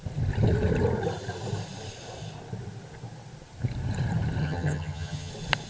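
Scuba diver breathing through a regulator underwater: two breaths, each a rush of exhaled bubbles with a hiss, the second starting about three and a half seconds in. A short sharp click near the end.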